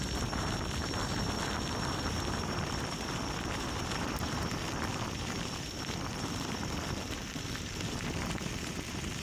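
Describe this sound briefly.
Wind buffeting a low-mounted microphone and the tyre rumbling on the path as a Gotway MSuper3 electric unicycle rolls along at cruising speed, with a faint steady high whine above the rush.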